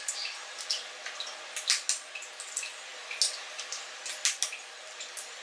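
Eggs being cracked open over a glass bowl: an irregular scatter of sharp clicks and cracks of eggshell, with wet drips as the egg falls in.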